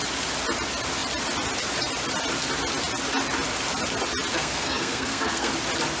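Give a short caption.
Steady rain falling on leafy shrubs and wet pavement: an even hiss dotted with many small drop ticks.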